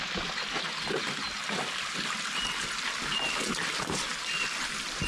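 Footsteps on a forest trail, a few scattered steps over a soft outdoor background. From about the middle on come several short, high, even-pitched whistles.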